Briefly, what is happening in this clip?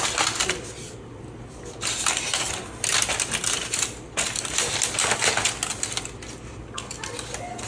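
Aluminium foil crinkling as a spatula scrapes and taps inside an opened foil packet, in several short bursts of rustling and clicking.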